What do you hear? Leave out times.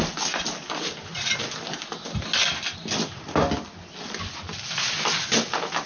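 Irregular knocks, crunches and rustles of garden work: footsteps on bark chippings, a spade in the soil of a wooden raised bed and a sawn-off branch being handled.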